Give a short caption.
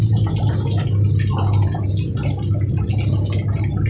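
Water from a hose pipe splashing and trickling through a wooden bird cage's wire mesh as it is washed, over a steady low hum.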